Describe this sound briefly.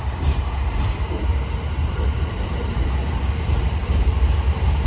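Sunrise Izumo sleeper train, a 285 series electric multiple unit, pulling out of the station and running past close by. A heavy rumble of wheels on the rails with a few clicks over the rail joints, and an electric motor whine that rises slowly in pitch as the train gathers speed.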